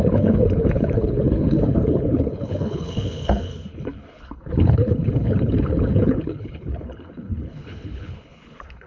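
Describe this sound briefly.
Scuba diver breathing through a regulator underwater.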